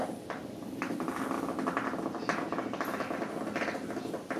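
HEXBUG Nano vibrating robot bug buzzing and rattling over a hard vinyl floor, with a string of sharp taps and clicks as a cat bats at it.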